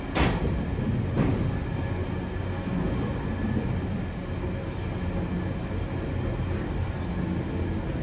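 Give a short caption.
Empty grain hopper wagons rolling past close by: a steady rumble of wheels on the rails.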